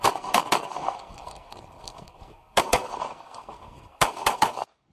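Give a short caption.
A shot-timer start beep, a brief steady tone.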